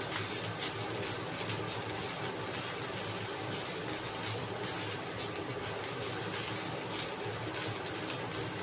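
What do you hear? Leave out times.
Chopped dried radish sizzling in hot oil in a wok as it is stir-fried with a spatula: a steady hiss with fine crackling throughout.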